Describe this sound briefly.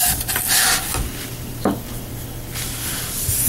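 Handwriting on a desk.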